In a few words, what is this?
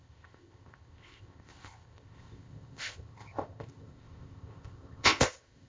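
staple gun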